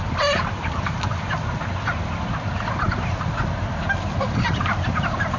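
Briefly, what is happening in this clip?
A large flock of 35-day-old broiler chickens clucking and chirping continuously over the steady low hum of the barn's big exhaust fans.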